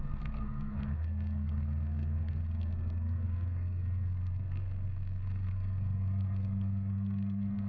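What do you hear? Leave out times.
Kawasaki Ninja 650R's parallel-twin engine running at road speed, heard from the rider's own bike with wind rush on the microphone.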